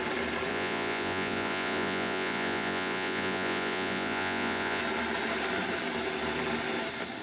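Electric tilt-head stand mixer running at speed, its wire whip beating Greek yogurt into whipped cream in a steel bowl: a steady motor whir that winds down and stops near the end.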